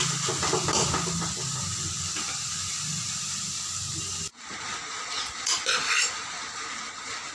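Water spinach and potato bhujia sizzling in a pan over a low flame while a spatula stirs it, with a single clink about a second in. The sizzle cuts off suddenly a little past halfway, and a few light clinks of a spoon on a steel plate follow as rice is served.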